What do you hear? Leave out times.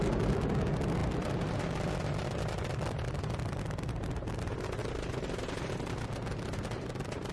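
Rocket launch.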